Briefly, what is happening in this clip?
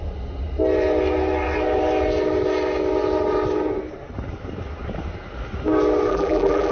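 Norfolk Southern diesel locomotive's multi-tone air horn sounding the grade-crossing signal: long, long, short, long.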